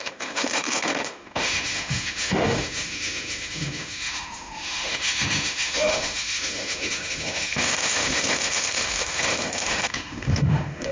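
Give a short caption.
Hand kneading and folding a large batch of white slime mixed with foam beads, giving irregular crackling, squelching and sharp clicking sounds as the beads crunch and the slime pops.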